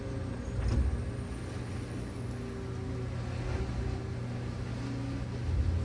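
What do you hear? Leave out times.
Diesel engine and hydraulics of a Sennebogen scrap-handling machine running, heard from inside its cab.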